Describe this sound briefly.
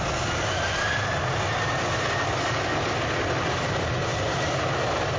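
Boeing 737-800's twin CFM56 jet engines spooling up for the takeoff roll.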